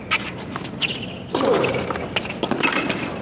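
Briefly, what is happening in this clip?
Tennis rally on a hard court.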